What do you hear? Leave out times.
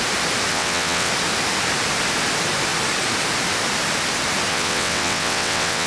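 Steady rushing ambient noise, like running water.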